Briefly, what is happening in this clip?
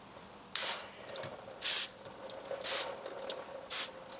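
Garden hose spray nozzle squeezed in seven short bursts of water hissing onto an engine block to rinse off degreaser.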